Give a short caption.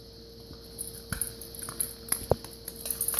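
Miniature pinschers eating dry kibble on a tile floor, with irregular crunching and sharp clicks and clinks as their muzzles and the kibble knock against stainless steel bowls.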